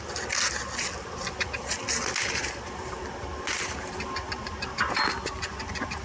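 A horse trotting on turf under a rider: a soft low rumble with a few sharp clicks and rattles spaced about a second or more apart.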